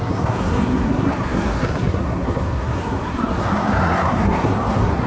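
BMW E46 sedan sliding sideways past on a snowy road: a steady wash of engine and tyre noise that grows loudest about four seconds in as the car goes by.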